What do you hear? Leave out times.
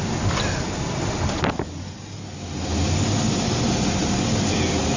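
Steady road and engine noise of a moving car, heard from inside the cabin.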